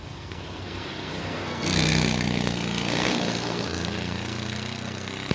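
Twin-engine ProKart racing kart running on the track, growing louder and loudest about one and a half seconds in, then holding a steady engine note. A brief click comes near the end.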